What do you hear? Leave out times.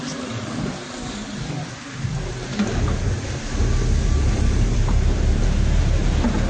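Steady rain falling on a paved road and leaves, an even hiss.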